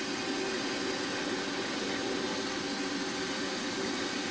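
Milling machine spindle running steadily as a 2.5 mm tapping drill bores an M3 tapping hole in a metal block, an even motor hum with hiss.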